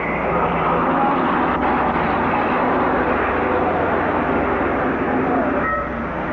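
Indistinct voices over a steady noisy background, with a short steady tone about two-thirds of the way through.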